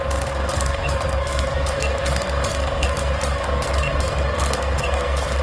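Film projector clatter, as in an old-film countdown leader: a steady mechanical rattle with a fast even rhythm, starting abruptly, with a faint short beep about once a second.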